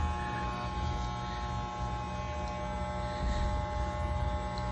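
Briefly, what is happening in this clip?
Corded electric hair clippers running with a steady buzz, trimming hair at the back of the neck.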